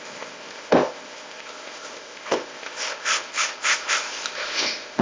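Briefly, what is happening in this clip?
A detailing clay bar rubbed back and forth in straight strokes over wet car paint lubricated with detailer spray.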